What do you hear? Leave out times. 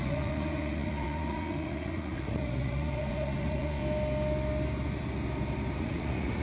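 Steady mechanical hum of a running machine, several tones wavering slightly in pitch.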